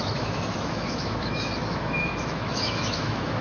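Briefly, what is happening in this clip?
Outdoor town ambience: a steady background hum with many short, high bird chirps scattered throughout.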